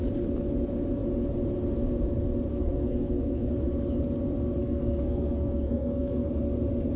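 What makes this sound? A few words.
pool pump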